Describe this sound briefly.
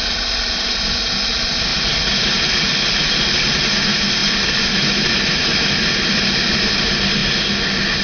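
BMW F 650 GS motorcycle riding on a gravel dirt road: the engine runs steadily under a continuous hiss of wind and tyres on gravel.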